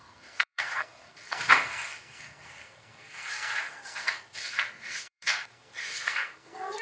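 A cat meows once near the end, after a few short scraping and rustling noises.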